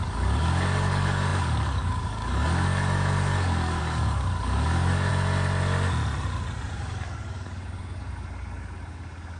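Honda Gyro Canopy's stock water-cooled four-stroke single-cylinder engine revved three times, each rev climbing and falling back over about a second and a half. It then settles to a steady idle for the last four seconds.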